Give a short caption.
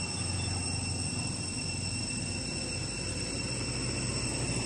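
Road traffic going by.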